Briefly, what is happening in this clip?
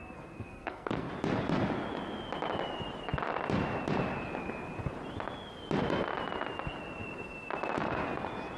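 Fireworks display: aerial shells bursting in rapid succession with sharp bangs.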